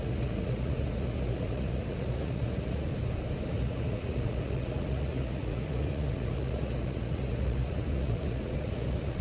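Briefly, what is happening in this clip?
Steady low rumble and rush of an Airbus A320 flight deck in flight on the descent, the airflow and engine noise holding an even level throughout.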